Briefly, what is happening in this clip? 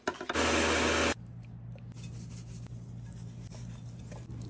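Cooking sounds cut together: beef short ribs sizzling as they sear in a cast-iron Dutch oven over a wood fire, between short spells of hands handling the meat and the pot. The sound changes abruptly several times.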